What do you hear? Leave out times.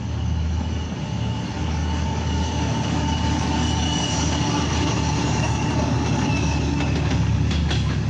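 2TE10M diesel locomotive.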